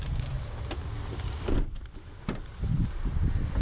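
A few light clicks, then a sharp knock a little before halfway and a second knock shortly after, with some softer thuds, over a low rumble.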